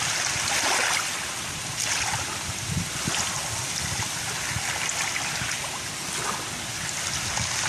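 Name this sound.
waves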